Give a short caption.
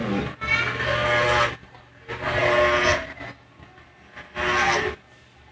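Corded electric hair clipper buzzing with a low steady hum in stretches as it cuts, with indistinct voice sounds coming and going over it.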